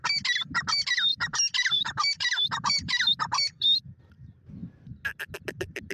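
Female grey francolin calling: a loud, rapid string of high, shrill notes, about five a second, each bending in pitch. After a pause of about a second it gives a quicker, quieter run of short clicking notes, about eight a second.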